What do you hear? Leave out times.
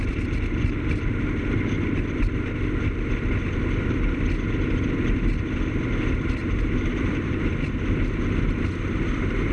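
Piaggio X9 Evo maxi-scooter being ridden at road speed: a steady engine drone mixed with wind and road rush.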